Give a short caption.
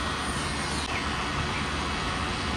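Cartridge pen-style tattoo machine running with a steady hum as its needle works red ink into skin.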